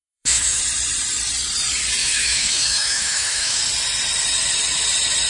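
Compressed air escaping with a loud, steady hiss from a leaking air-line connector on a truck's air system. It starts abruptly about half a second in.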